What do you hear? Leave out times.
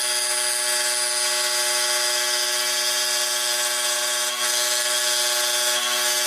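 Electric scroll saw running steadily with a constant motor hum while its blade cuts a curve in a piece of hardwood.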